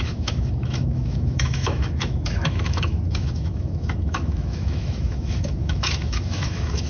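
Irregular small metallic clicks and taps of hand tools on a Toyota 4Runner's rear parking-brake shoe hold-down spring, pin and cap, over a low steady hum. The sharpest clicks come about one and a half seconds in and about six seconds in.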